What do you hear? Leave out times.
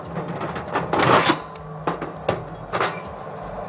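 Clanks, clicks and rattles of an oven rack and door being handled as a baking dish is slid into a wall oven, as a string of sharp knocks.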